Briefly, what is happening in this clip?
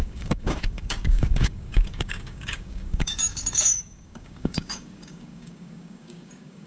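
Irregular metallic clicks, clinks and knocks of a steel crankshaft-installer tool and its turning bar being handled on a Vespa engine crankcase.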